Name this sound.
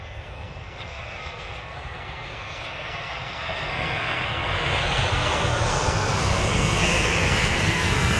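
jet airliner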